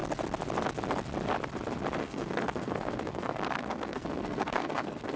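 Helicopter engine and rotor noise heard from inside the cabin in flight: a steady, loud drone with a rapid, even pulsing.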